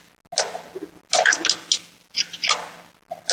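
Computer mouse clicking: a scattered series of short, faint clicks, some coming in quick runs of two or three.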